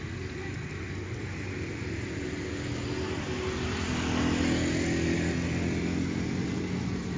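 A motor vehicle's engine hum, growing louder about halfway through.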